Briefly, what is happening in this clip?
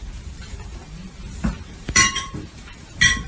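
Irregular clattering knocks and clinks of household objects.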